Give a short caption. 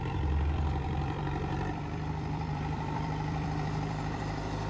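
Farm tractor's diesel engine running steadily under load, driving a PTO-powered super seeder as its rotary tiller works the soil.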